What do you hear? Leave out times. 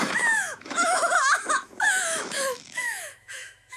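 A high voice whimpering and wailing in a string of short cries that each fall in pitch, growing fainter and dying away.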